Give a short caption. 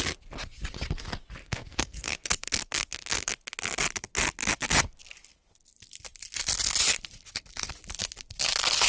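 Velcro hook-and-loop circles peeled apart over and over close to the microphone.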